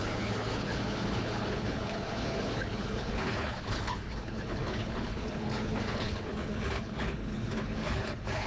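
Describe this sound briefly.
Volvo 140 excavator's diesel engine running steadily under working load, its pitch dipping and recovering a little as the load changes, with scattered knocks and clatters of rock and wood being moved.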